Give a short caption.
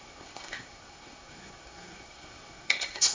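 A few light clicks from a detachable camera lens being handled and turned in the hands while it is checked for scratches.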